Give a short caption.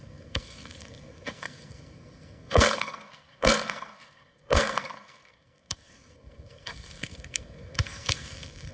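Pistol shots.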